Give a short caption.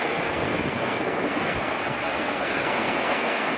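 Passenger train hauled by a WAP-4 electric locomotive rolling across a steel girder bridge.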